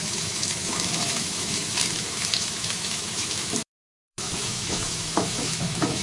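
Chopped onions and ginger-garlic sizzling in hot coconut oil in a frying pan, with a wooden spatula knocking and scraping in the pan as the onions are stirred near the end. The sound cuts out completely for about half a second just after three and a half seconds in.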